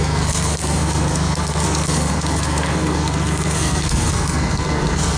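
Butter sizzling and crackling in a nonstick frying pan as two tortilla-wrapped burritos toast in it, scattered sharp crackles over a steady low hum.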